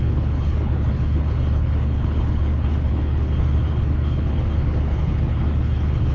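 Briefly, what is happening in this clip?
Heavy diesel truck running steadily: a constant low engine drone with road and cab noise, unchanging throughout.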